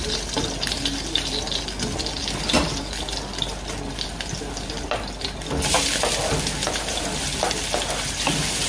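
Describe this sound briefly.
Cubed meat sizzling in a nonstick wok while a spatula stirs and scrapes it, with scattered clicks and knocks of the spatula against the pan.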